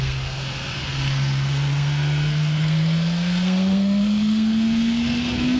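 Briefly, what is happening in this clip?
Onboard sound of a 2019 BMW S1000RR's inline-four with an Akrapovic exhaust, its note rising and falling as the throttle is opened and eased through a series of corners.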